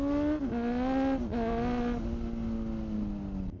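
Motorcycle engine running at steady high revs while riding, a single droning note whose pitch dips briefly twice, then slowly falls and cuts off suddenly just before the end.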